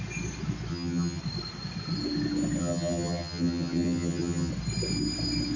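Schutte 305 Linear CNC tool and cutter grinder running in its enclosure: a low mechanical rumble with a steady hum that cuts in and out about every second and a half, plus faint thin high tones.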